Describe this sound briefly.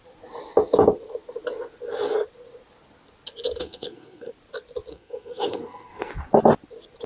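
Handling noise of a carburettor being fitted into a rubber airbox boot on a workbench: scattered light clicks, knocks and scrapes of metal, plastic and rubber.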